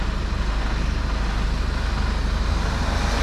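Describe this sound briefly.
Mercedes-Benz Actros L truck's diesel engine running steadily under way.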